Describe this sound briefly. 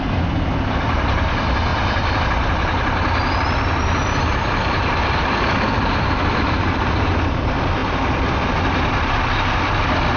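Mack GU713 quad-axle dump truck's diesel engine idling steadily.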